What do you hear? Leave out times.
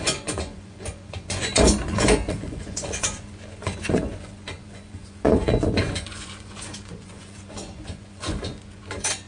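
Irregular metallic clinks and knocks of parts and tools being handled while a wheel is fitted to a mini bike frame.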